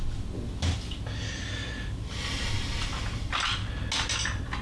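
Handling sounds of a plastic toy garbage truck with a metal cab as it is moved and picked up off a table: a sharp knock a little under a second in, a short rasping scrape, then a couple of lighter clicks near the end.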